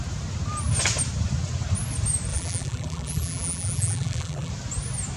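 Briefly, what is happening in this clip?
Baby macaque crying.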